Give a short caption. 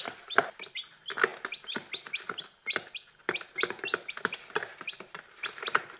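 A brood of day-old chicks peeping.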